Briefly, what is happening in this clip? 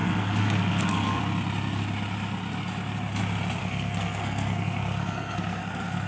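Farmtrac 60 tractor's diesel engine running steadily under load while pulling a disc harrow, growing slowly fainter as it moves away.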